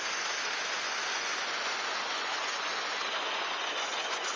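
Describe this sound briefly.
Onboard sound of an RC model plane in low flight.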